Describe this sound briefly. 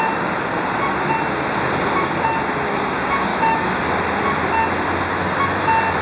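Steady city street traffic noise.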